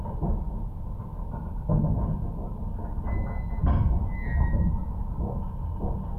Užpaliai, Lithuania, old farm building
Geophone placed on metallic constructions of old farm building